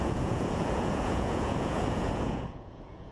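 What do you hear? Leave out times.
Hot air balloon's propane burner firing in one blast.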